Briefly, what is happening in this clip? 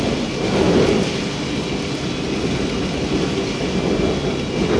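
Inside the cabin of a CSR Zhuzhou light rail train running, a steady rumble with a faint high whine, and rain on the windows.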